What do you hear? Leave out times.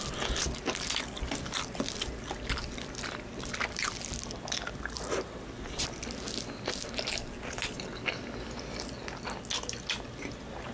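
Close-miked eating: a man biting and chewing chicken adobo and rice eaten by hand, with many sharp, irregular mouth clicks throughout.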